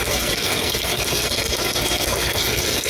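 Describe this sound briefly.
Steady stream of water pouring from a small pond pump's outlet into the pond, splashing and bubbling where it hits the surface.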